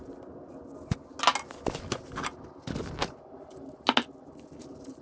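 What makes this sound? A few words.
handling noise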